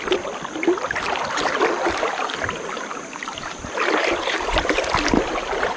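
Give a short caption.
River water rushing and splashing, with small splashes and knocks throughout.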